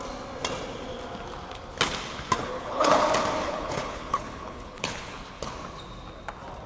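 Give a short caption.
Badminton rally.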